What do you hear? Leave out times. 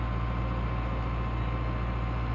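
JCB 2DX backhoe loader's diesel engine running steadily as it works a hydraulic earth auger, with a steady whine above the engine note.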